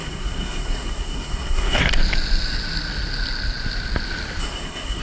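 Wind buffeting the microphone throughout. About two seconds in, a sharp click from the conventional fishing reel is followed by a steady high whine from it for about two seconds.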